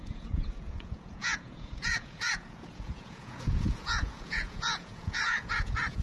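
Crows cawing: three caws about one and a half seconds in, then a quicker run of about eight caws in the second half. A low thump about three and a half seconds in.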